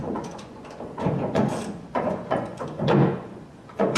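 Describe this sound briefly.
Locking pliers clamping onto rusted metal studs and twisting them out of a plastic grille.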